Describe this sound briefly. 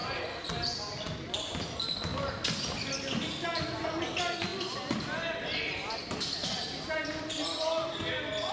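Basketball being dribbled on a hardwood gym floor, the bounces echoing in the hall, under the voices of players and spectators.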